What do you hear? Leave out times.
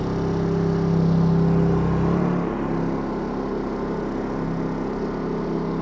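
Two propane-fuelled Honda EU2200i inverter generators running in parallel under heater load.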